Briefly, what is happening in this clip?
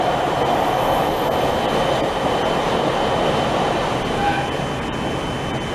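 Running noise of a JR Central Tokaido Main Line electric train heard from inside the passenger car: a steady rumble of wheels on rail with a low hum.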